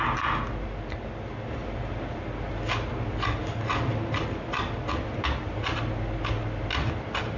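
Kitchen knife mincing shallots on a wooden cutting board: quick taps that stop about half a second in, a pause of about two seconds, then slower, uneven taps about two to three a second.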